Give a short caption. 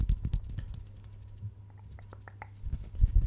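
Fast hand sounds right on a foam-covered microphone.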